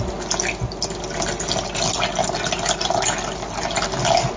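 Water trickling from a plastic measuring jug into a well of flour in a mixing bowl: a thin, faint stream with many small irregular splashes.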